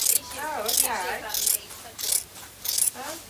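Scissors cutting across a length of fabric on a cutting table: several quiet, short crunching snips at an uneven pace.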